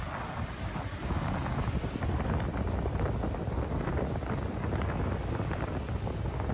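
Storm surf breaking and washing up a pebble beach, with wind buffeting the microphone. It grows louder about a second in.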